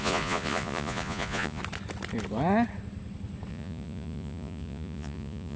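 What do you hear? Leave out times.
A small engine runs steadily with a low throb.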